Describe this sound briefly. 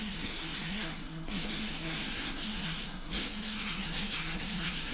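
Wooden chair spindles and back rail hand-sanded with a sanding sponge, scuffing the shine off the old finish before painting.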